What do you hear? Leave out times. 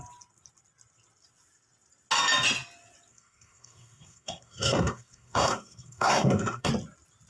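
A metal spoon scraping and knocking against a metal cooking pot while bitter gourd is stirred into a meat curry.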